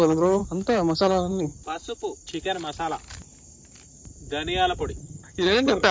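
Crickets chirring, a steady high trill that runs on under a man's voice talking, which is the loudest sound.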